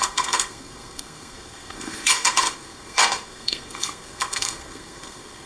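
Light clicks and knocks of plastic cups and wooden craft sticks being handled and set down on a metal baking tray, with two sharper knocks about two and three seconds in.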